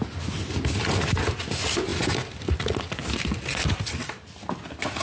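Paper and plastic packaging crinkling as it is handled, in a run of irregular rustles and crackles.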